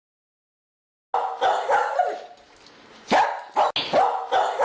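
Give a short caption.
Dog barking and yipping in runs of quick short barks.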